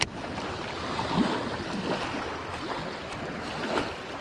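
Small lake waves lapping and washing over a concrete boat ramp, with a single sharp click about a quarter of a second in.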